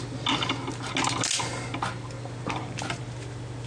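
Hand ratcheting crimping tool squeezing an insulated ferrule onto a stranded wire end: a series of faint, irregular clicks, the sharpest about one and a half seconds in.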